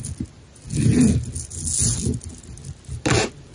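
Strands of small glass beads and chips softly rustling and clicking against each other as they are handled and laid down, with one sharper click about three seconds in.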